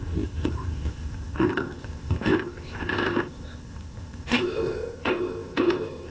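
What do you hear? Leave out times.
Bicycle being handled and parked at a metal bike rack. Softer scraping and rattling comes first.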